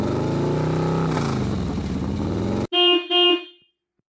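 An engine revving up and back down, rising and falling in pitch, that cuts off abruptly about two and a half seconds in; two short horn toots follow, then a click near the end.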